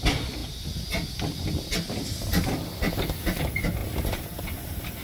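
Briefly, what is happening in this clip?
Narrow-gauge steam train carriage on the move: a steady rumble with the clickety-clack of wheels over rail joints.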